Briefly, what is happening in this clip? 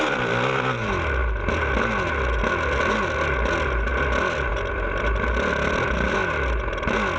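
2017 Honda CRF450R single-cylinder four-stroke motocross engine heard from a camera on the bike, revving up and down over and over as it is ridden round a dirt track.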